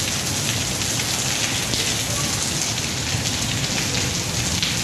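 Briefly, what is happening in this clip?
Heavy rain falling steadily on concrete paving and garden foliage: a dense, even hiss of drops.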